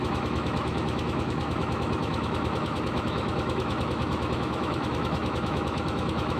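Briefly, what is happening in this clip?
Concrete mixer machine's engine running steadily with the mixer drum turning, an even mechanical drone.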